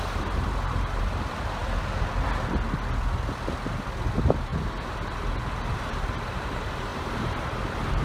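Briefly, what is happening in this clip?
Suzuki Jimny driving: a steady low engine and road rumble.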